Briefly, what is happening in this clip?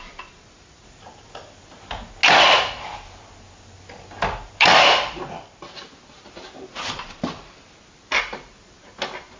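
Nail gun firing nails into wood.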